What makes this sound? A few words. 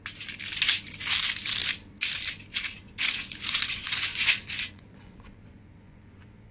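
aluminium foil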